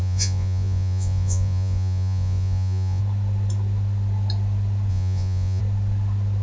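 A steady low hum with a few faint, short clicks scattered through it.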